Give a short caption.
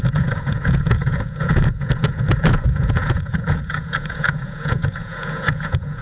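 Windsurf longboard planing at speed: water rushes and slaps against the hull under a heavy, steady rumble of wind on the nose-mounted action camera, with many sharp knocks as the board hits chop and spray strikes the camera.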